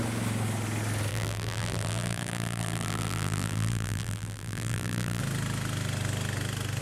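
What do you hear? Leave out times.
Four-wheeler (ATV) engine running as it rides up the track, passes close, and heads off.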